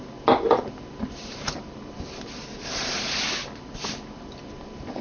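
A small shot glass set down on a desk: two sharp knocks close together about half a second in, then a few light clicks and a soft breathy hiss midway through.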